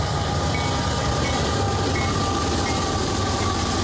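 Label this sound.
freight train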